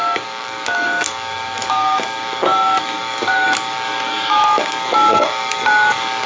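Western Electric glow phone's touch-tone keypad dialing digits in sequence: about nine short two-tone DTMF beeps, roughly one a second, one for each key pressed, with a few soft clicks of the keys between them.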